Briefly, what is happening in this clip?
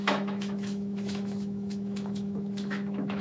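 Handling noises: scattered clicks and rustles as cables are unplugged from the back of a wall-mounted flat-screen TV.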